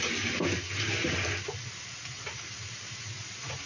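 Sliced shallots and garlic sizzling in a little oil in a non-stick wok, with a few light knocks of a wooden spatula against the pan. The sizzle drops to a quieter hiss about one and a half seconds in.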